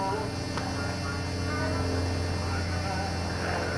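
Steady low electrical hum, with faint scattered short tones above it.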